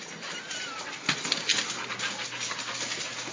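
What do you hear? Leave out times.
Dogs moving about, with a brief dog whimper and many scattered clicks and knocks.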